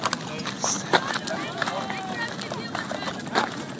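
Horses' hooves thudding irregularly on sandy ground as they walk and trot past, with indistinct voices of people in the background.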